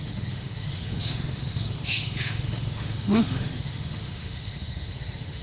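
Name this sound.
animal call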